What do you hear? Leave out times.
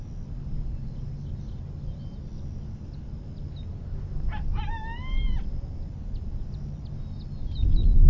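A few short, wavering, high-pitched animal cries.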